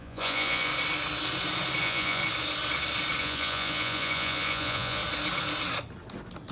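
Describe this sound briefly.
A 20-volt cordless drill boring a hole through a laminated board in four runs of a steady motor whine, each starting with a short rise in pitch.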